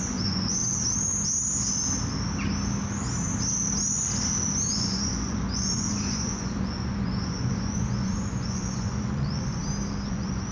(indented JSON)
{
  "title": "Natural History Museum, Tartu, summer morning with swifts",
  "date": "2010-06-30 07:05:00",
  "description": "swifts, cars, mowing machine",
  "latitude": "58.37",
  "longitude": "26.72",
  "altitude": "67",
  "timezone": "Europe/Tallinn"
}